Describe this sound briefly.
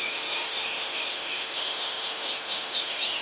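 Insects chirping steadily.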